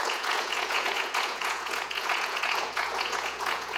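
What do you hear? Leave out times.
The last ring of a piano chord fades out.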